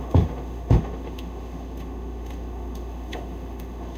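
Two dull thumps about half a second apart in the first second, then a few faint clicks over a steady low hum.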